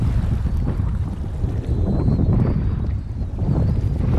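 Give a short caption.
Wind buffeting the microphone of a camera mounted on a canoe, with water lapping against the hull on a choppy lake.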